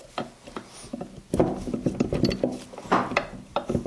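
Clicks and knocks of metal transmission parts as the gear selector shaft is worked down into a Honda XR250R crankcase, busiest from about one and a half seconds in, with a low steady tone under the clatter in the middle.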